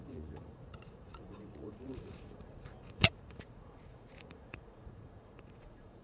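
Outdoor street sound with brief voices of passers-by in the first two seconds, then a single sharp, loud knock a little past the middle, followed by a few faint clicks.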